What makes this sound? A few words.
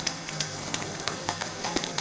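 dog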